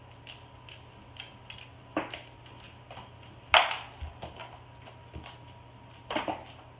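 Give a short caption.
A plastic marker being tossed and knocking against hard surfaces: a series of short, sharp clacks at uneven intervals.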